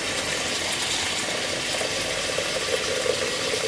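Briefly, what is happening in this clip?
Kitchen tap running in a steady stream into a stainless steel pot, filling it with water.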